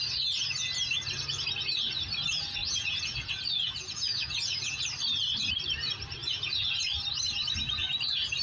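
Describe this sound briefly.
A group of white-eyes (pleci) singing together: dense, overlapping, high-pitched twittering and trills that run without a break, over a low background hum.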